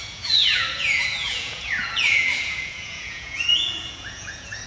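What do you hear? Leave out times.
Birds calling.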